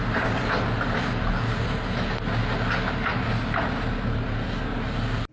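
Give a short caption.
A Brother laser printer running and feeding paper.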